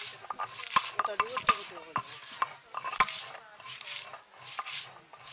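Stone roller being pushed back and forth over a pitted stone grinding slab (sheel-nora), crushing dried red and green chillies: rhythmic rasping strokes about twice a second, with several sharp knocks of stone on stone in the first few seconds.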